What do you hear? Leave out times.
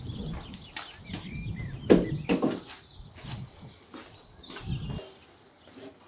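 Outdoor ambience of birds chirping, with scattered knocks and clatter.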